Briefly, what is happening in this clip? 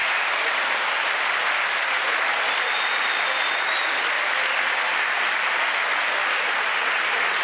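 Large audience applauding steadily, a dense and continuous clapping.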